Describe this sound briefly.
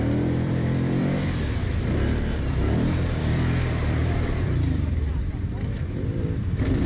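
ATV engine, heard close up from a camera on the quad, running under load with its note rising and falling as the throttle is worked while it drives through muddy water, with water and mud splashing.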